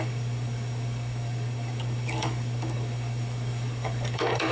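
Light plastic clicks from a Silhouette Cameo cutting machine's pinch roller being handled on its roller bar: one click near the start, another about halfway, and a quick, louder pair near the end. A steady low hum runs underneath.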